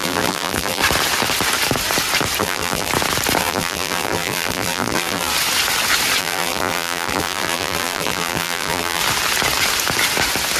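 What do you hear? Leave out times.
Heavy rain falling, with a dense, unbroken stream of close, sharp drop impacts over a steady hiss.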